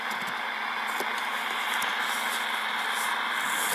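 CB radio receiver hiss between transmissions: steady static with the squelch open, a faint steady hum under it and a few light crackles.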